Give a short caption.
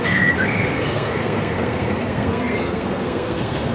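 Songbirds giving several short chirps and whistles over the steady hum of honeybees around an open hive.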